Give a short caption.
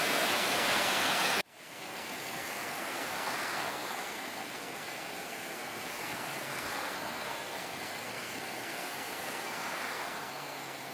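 Small sea waves breaking and washing up a sandy beach.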